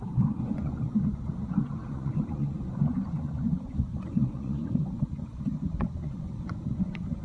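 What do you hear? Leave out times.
Muffled underwater water noise picked up by an iPhone held under the surface: a low, uneven rumble with scattered faint clicks.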